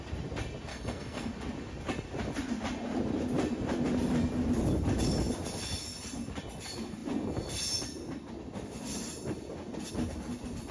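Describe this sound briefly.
Passenger train coaches running slowly down a steep ghat gradient.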